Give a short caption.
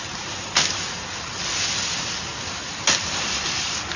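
Machete chopping through tall grass stalks: about five sharp swishing cuts at irregular intervals, with the grass rustling between them.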